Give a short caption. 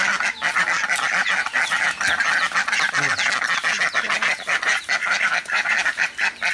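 A flock of domestic ducks quacking continuously in a dense, overlapping chatter.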